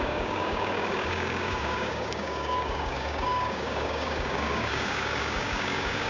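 Clark forklift engine running steadily with a low rumble, its warning beeper giving short high beeps now and then.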